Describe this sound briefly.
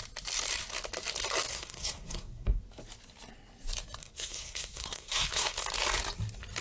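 Foil wrappers of Phoenix Football trading-card packs being torn open and crinkled, in three main bursts, with the cards handled and flicked through in between.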